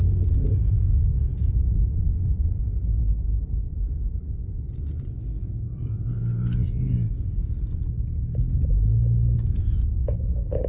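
Mercedes-AMG GT53's turbocharged inline-six engine and exhaust rumbling at low driving speed, heard from inside the cabin. The rumble eases off in the middle and swells again about nine seconds in.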